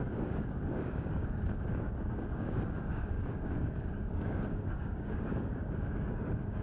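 Wind buffeting the microphone on a car ferry's open upper deck: a steady low rumbling noise, with the ship's own low rumble under it.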